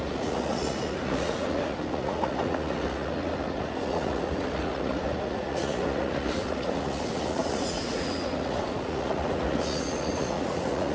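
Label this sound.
train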